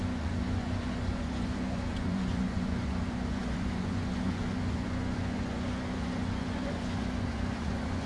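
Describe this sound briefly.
Outboard motor of a small launch running steadily at low speed.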